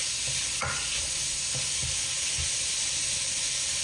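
Diced pork belly sizzling steadily in a nonstick wok, with a spatula knocking against the pan twice in the first second.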